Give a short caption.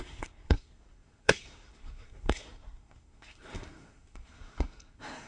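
Irregular sharp slaps of hands hitting a large inflatable ball as it is batted back and forth, with softer thuds on the trampoline mat between them.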